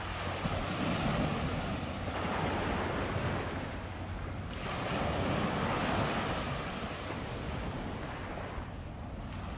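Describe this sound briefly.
Small sea waves breaking and washing up onto a sandy beach at the water's edge.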